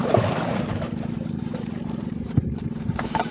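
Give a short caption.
Wet gill net being hauled by hand over the side of an outrigger boat: water splashing and running off the mesh, with scattered sharp knocks against the hull, over a steady low hum.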